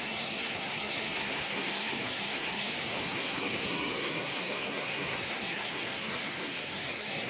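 Waterfall cascading over rock ledges: a steady, loud rush of water.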